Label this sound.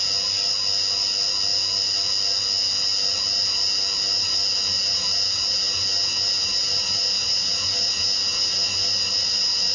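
CNC mill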